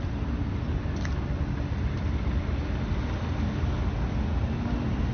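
Steady low rumble of city road traffic, cars running along the street.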